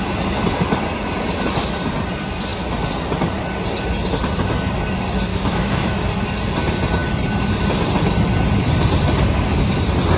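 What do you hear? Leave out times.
Union Pacific freight train rolling past, a steady heavy rumble of cars on the rails.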